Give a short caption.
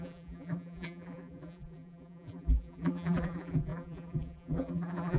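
Spring doorstop at a baseboard twanging and rattling again and again as a corgi puppy paws and nudges it.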